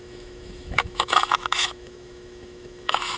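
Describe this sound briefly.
Small sharp clicks and scrapes of a metal pick working the plastic terminal clip of a mid-90s Nissan ECU connector.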